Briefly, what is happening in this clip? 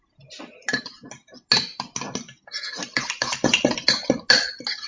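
A utensil stirring thick egg-and-almond-flour batter in a small ceramic cup.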